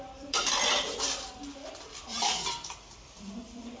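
Steel dishes being washed by hand: about a second of scrubbing and rattling about half a second in, then one sharp metallic clank of a steel utensil about two and a half seconds in, the loudest sound.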